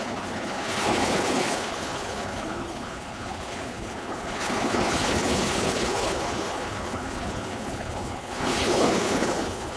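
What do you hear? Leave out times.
Surf washing onto a sandy beach.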